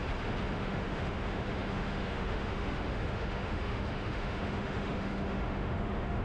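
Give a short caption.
Wind rushing over the microphone with the steady hum of a 2016 Honda Gold Wing F6B's flat-six engine cruising at highway speed.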